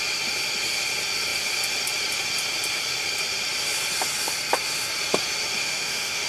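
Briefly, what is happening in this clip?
Steady hiss of a chrome pressure heater's burner.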